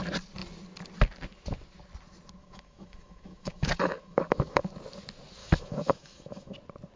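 Rough collie picking up and mouthing a hard dog biscuit, with irregular sharp clicks and taps of teeth on the biscuit.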